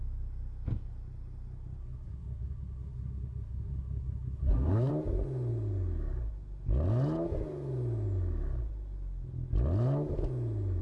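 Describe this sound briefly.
Alpina B3 Biturbo's twin-turbo 3.0-litre straight-six, through its Akrapovic exhaust at the tailpipes, idling and being revved while standing. Four separate blips rise and fall.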